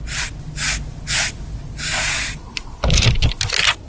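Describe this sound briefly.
Close-up handling sounds of re-pressing loose face powder in a metal pan: a metal spoon scraping and tapping the powder, with two sharp knocks.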